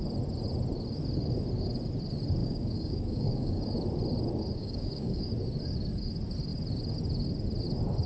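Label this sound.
wind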